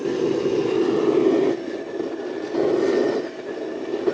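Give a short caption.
Propane burner of a homemade crucible furnace roaring, surging and dipping unevenly in strength. It is running at a low, slow fire to cure the new furnace on its first firing.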